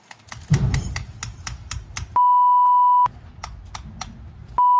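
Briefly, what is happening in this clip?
Censor bleep.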